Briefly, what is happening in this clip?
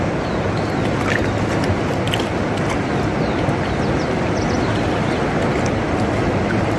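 Fast-flowing, muddy river rushing over rocks: a steady, even wash of water noise, with a few faint clicks.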